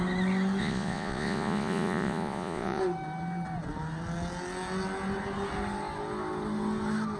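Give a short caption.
A car engine at high revs, its pitch rising and falling as the car spins donuts with its tyres skidding and squealing on pavement.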